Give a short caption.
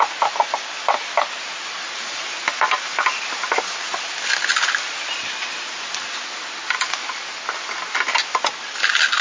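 Irregular metal clicks, clinks and rattles of bolts and a steel flat-bar bracket being handled and fastened onto a wooden speaker cabinet, with short runs of rapid ticking.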